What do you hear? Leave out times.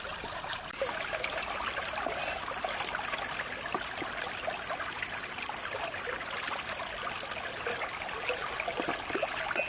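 Shallow stream flowing steadily over rocks.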